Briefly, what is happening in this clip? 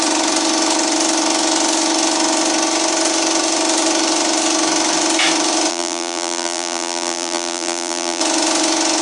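Film projector running: a steady motor hum with mechanical whirring from the film mechanism, and a single sharp click late on.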